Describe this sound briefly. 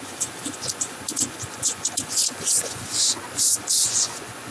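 Pen writing on paper: faint, quick scratching strokes in an irregular run as words are handwritten.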